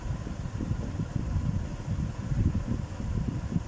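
Low, steady rumble of a running electric fan.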